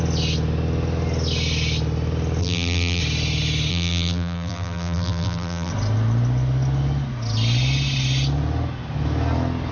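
Off-road 4x4's engine held at steady high revs, then revving up and down from about four and a half seconds in as the vehicle works up a deep mud slope on a winch cable. Several bursts of loud hiss come and go over the engine.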